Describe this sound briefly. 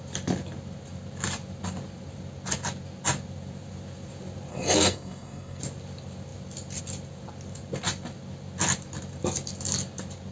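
Small paper cutouts being handled and set down on a tabletop: scattered light taps and rustles.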